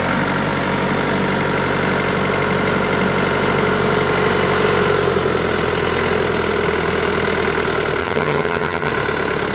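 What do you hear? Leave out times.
Yanmar compact tractor's diesel engine running steadily, its pitch shifting slightly as the front-loader grapple carries and sets down a saw log.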